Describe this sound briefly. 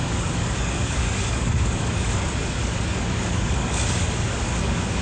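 Steady low rumble of motor-vehicle traffic and engines running, with no single event standing out.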